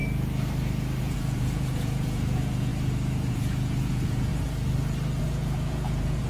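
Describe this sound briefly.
Engine-driven generator running steadily with a low hum.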